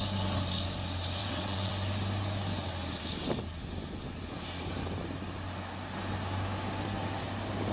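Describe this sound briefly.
Fire trucks responding.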